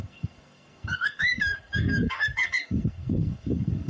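Cockatiel chattering in a run of short whistled chirps about a second in, lasting about two seconds, over low rumbling noise.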